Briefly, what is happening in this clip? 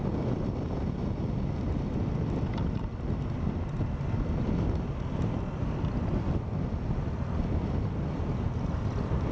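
Motorcycle engine running while riding along, with heavy wind noise buffeting the microphone.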